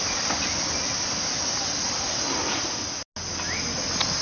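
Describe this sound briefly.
Steady, high-pitched chorus of insects, breaking off briefly a few times, with a few faint clicks.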